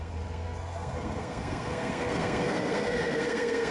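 ET22 six-axle electric freight locomotive and its container wagons passing close by, the rumble growing louder about two seconds in as the train draws level, with a steady tone running through the noise.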